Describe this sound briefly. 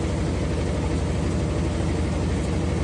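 Consul 13 kg top-load washing machine (CWE13AB) in its spin cycle, the wash basket spinning at speed with a steady low motor hum and whir.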